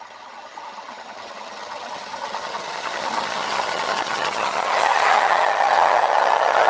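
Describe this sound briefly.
LMS Black Five steam locomotive 45305 and its train approaching at speed and running through the station, growing steadily from faint to loud as it nears and passes, with the clatter of wheels on the rails.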